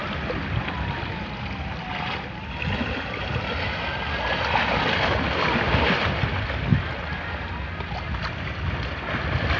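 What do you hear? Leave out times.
Sea water washing against shoreline rocks with wind rumbling on the microphone.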